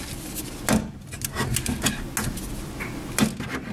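A few sharp clicks and taps, the loudest three spaced about a second apart, as a handheld remote held on a magnetic clip is handled and wiggled against a thin plastic sheet.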